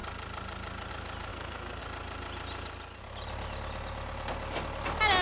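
Tractor engine running steadily, a low rumble with a faint regular pulse. Near the end a short high-pitched cry with a falling pitch sounds over it.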